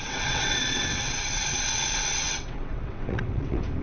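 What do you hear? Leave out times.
Class 122 diesel railcar running, with a steady low diesel drone and scattered clicks and knocks from the wheels on the track.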